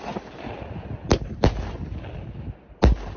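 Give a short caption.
A 'Bloody Mary' consumer firework battery (cake) firing shot after shot.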